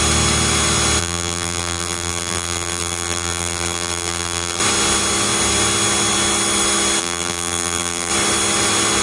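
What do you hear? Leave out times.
Pressure washer running steadily, its wand spraying a jet of water onto concrete.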